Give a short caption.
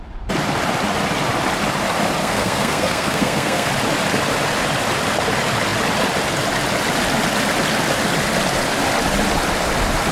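Creek water rushing steadily.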